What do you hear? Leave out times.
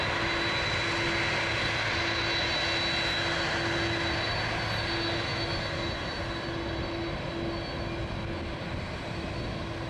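Boeing 767-300 jet engines running at taxi power as the airliner rolls past.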